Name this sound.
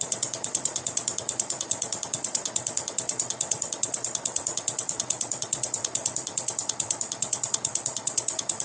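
relay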